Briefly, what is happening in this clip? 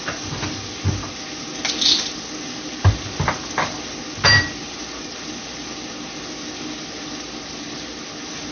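Slices of meat sizzling faintly in a cast-iron skillet.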